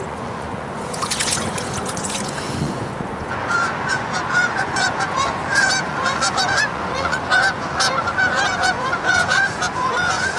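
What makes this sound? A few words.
geese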